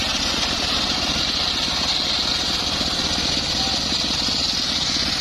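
Homemade circular-saw sawmill ripping lengthwise through an acacia log: the big blade makes a steady high whine in the cut over the saw engine's fast, even running.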